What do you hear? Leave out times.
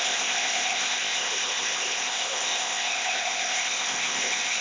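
Large vertical band saw in a sawmill running and ripping logs lengthwise into slabs, a loud, steady, hissing rasp of the blade through the wood.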